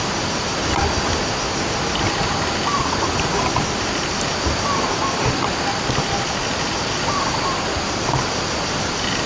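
Steady high-pitched drone of an insect chorus, with faint short chirps recurring every second or two. A sharp click sounds about a second in, with a couple of smaller clicks later.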